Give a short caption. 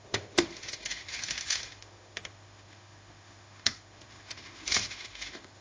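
Magnetic precision screwdriver backing small screws out of a Samsung Galaxy Note 2's back housing.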